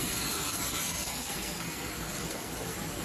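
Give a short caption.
Lionel 1101 postwar O-gauge steam locomotive and its tin-plate cars running on three-rail tubular track: a steady rolling rumble and motor whir that swells in loudness a few times as the train comes around.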